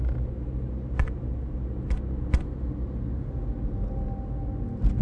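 Steady low rumble with a few scattered, sharp clicks and a faint thin tone near the end.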